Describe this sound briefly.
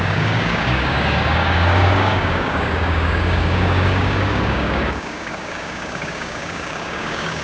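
Street traffic at a pedestrian crossing: car engines running.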